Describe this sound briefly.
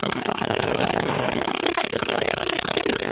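Tornado-driven rain and wind lashing a moving car, heard from inside.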